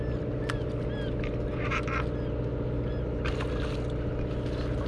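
Boat engine humming steadily, with a few short, harsh, nasal squawks from a seabird that has just had a fishing hook removed from its wing.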